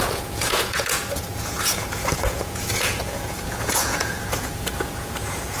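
Handling noise from gloved hands on a plastic hard hat and a dust mask: scattered clicks, taps and rustles, the loudest few in the first second.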